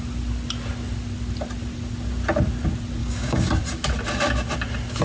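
Small clicks and knocks of the tumbler being set on the wheel head and the plastic Giffen grip pads being slid in against it, bunched together a little past halfway, over a faint steady hum that fades about the same time.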